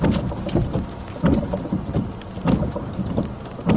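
Rain from a thunderstorm, with drops striking close to the microphone in irregular sharp hits over a low, gusty rumble.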